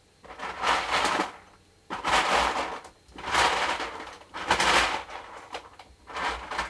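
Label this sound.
handling noise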